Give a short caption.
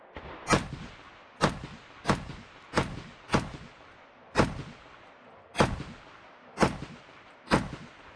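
Semi-automatic rifle fired rapidly.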